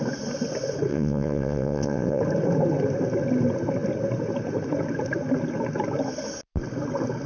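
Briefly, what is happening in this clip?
Scuba regulator breathing underwater.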